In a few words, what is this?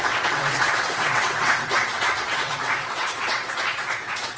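applause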